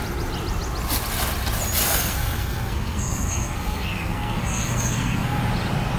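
Outdoor background: a small bird repeating a short, high two-note chirp every second or two over a low steady rumble, with a few soft knocks and rustles.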